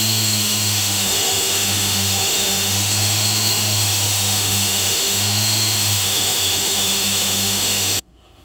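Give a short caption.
Angle grinder cutting through the steel of a railroad spike: a loud, steady hiss of cutting over the motor's whine, which sags and wavers in pitch as the wheel bites.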